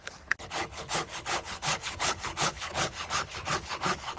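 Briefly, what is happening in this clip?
Curved hand pruning saw cutting through a tree branch.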